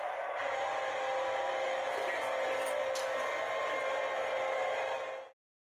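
Air hockey table's blower fan running steadily, a hum with a whine in it, with one sharp click about three seconds in. It cuts off suddenly near the end.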